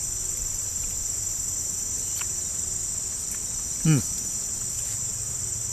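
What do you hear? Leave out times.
Steady high-pitched chorus of insects droning without a break.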